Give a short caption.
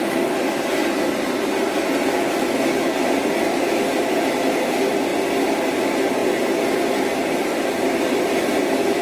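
Professional pet grooming blower-dryer running steadily at full blast, blowing warm air onto a wet cat.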